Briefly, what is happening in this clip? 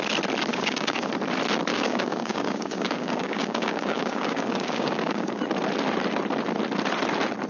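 Steady wind rush buffeting the microphone, mixed with the running noise of a moving vehicle.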